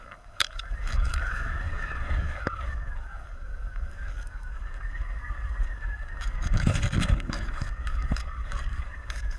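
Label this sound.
wind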